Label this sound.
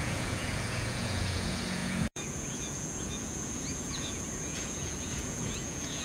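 birds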